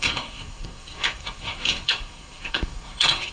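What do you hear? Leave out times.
Ratchet tie-down strap and its metal hooks clicking and clinking as a dirt bike is strapped down on a trailer: several sharp clicks at uneven intervals.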